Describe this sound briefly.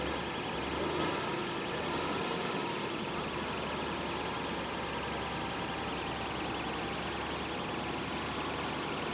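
Heavy-haul Volvo tractor units' diesel engines running steadily as they pull a multi-axle trailer past.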